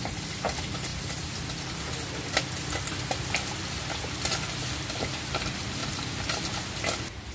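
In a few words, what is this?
frying fish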